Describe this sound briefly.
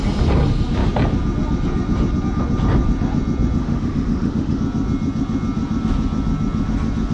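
Choshi Electric Railway train running along the line, heard through an open carriage window: a steady wheel-and-track rumble with a faint even whine.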